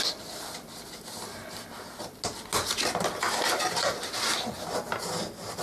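Score lines on folded card being burnished: a faint, light rubbing and scraping with a few small sharp clicks, the clearest about two and a half seconds in.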